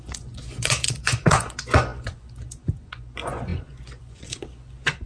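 Handling noises as a plastic sriracha squeeze bottle and other items are picked up on a kitchen counter: a few sharp knocks and clicks about a half to one and a half seconds in, then a brief rustle and light ticks.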